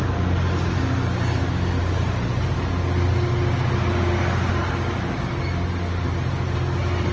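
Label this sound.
train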